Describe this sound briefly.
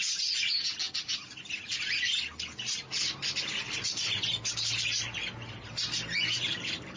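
Budgerigar nestlings calling, a continuous stream of short, raspy, high-pitched chirps and squawks.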